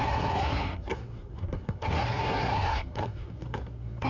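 Power driver spinning a socket to run nuts down onto the bolts of a bolt solid plate belt fastener, on a first pass that brings the plates flat against the belt. It runs three times, each burst about a second long.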